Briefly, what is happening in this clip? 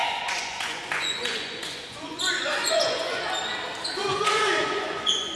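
Indoor basketball game on a hardwood court: the ball bouncing, sneakers squeaking on the floor, and players and spectators shouting, all echoing in the gym.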